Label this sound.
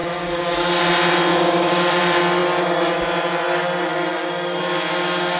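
drone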